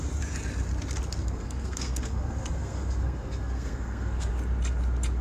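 Eating sounds from a cooked lobster: scattered sharp clicks as meat is bitten and sucked from the shell, over a steady low rumble.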